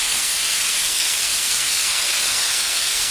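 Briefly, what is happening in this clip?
Steam locomotive venting steam: a loud, steady hiss that holds an even level throughout.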